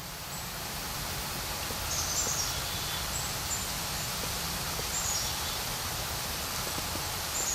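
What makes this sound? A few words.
bird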